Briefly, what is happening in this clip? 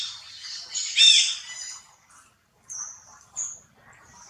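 Birds chirping and calling: many short, high chirps in irregular succession, with a few louder calls that sweep downward.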